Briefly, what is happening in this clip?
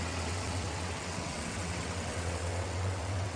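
1969 Pontiac GTO Judge's 400 cubic-inch V8 idling steadily with its low, even exhaust note.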